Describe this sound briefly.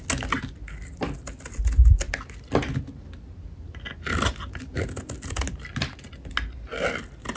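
Dry bar soap being cut with a blade: a long run of crisp, irregular crunching and crackling as the brittle soap splits and flakes, broken by short pauses between cuts.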